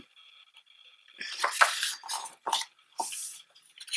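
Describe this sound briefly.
Paper pages of a photo book being turned and handled: a series of soft paper rustles and swishes.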